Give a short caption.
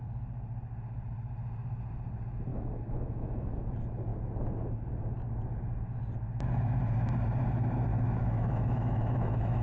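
Laverda M305 combine harvester running as it threshes barley.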